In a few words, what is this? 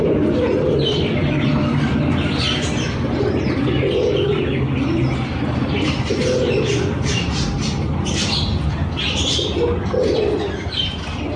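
pigeon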